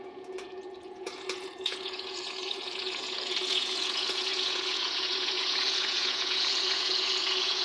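Chapli kababs sizzling in hot ghee in an iron karahi. After a few sharp clicks about one and a half seconds in, the frying hiss swells and holds loud and steady as the kababs go back into the fat and it bubbles up around them.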